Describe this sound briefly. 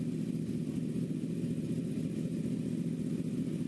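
Superbike inline-four engine idling steadily, with no revving.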